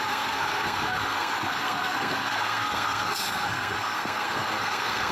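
Heavy Scania truck running as it hauls an oversized load on a multi-axle trailer: a steady engine and road noise, with a brief high hiss about three seconds in.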